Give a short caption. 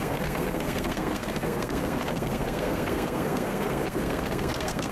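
Steady wind rushing over the microphone aboard a motorboat underway, with the noise of the running boat and water beneath it.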